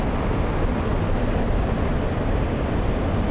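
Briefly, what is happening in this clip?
Waterfall: a steady, unbroken rush of falling water, heaviest in the low end.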